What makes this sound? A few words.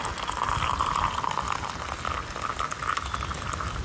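coffee pouring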